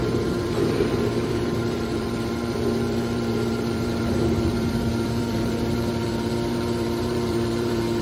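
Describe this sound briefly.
Hydraulic scrap metal baler's electric motors and hydraulic pumps running: a steady hum with two held tones, swelling louder several times.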